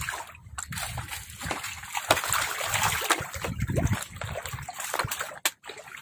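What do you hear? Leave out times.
Trapped fish jumping and flapping in shallow water.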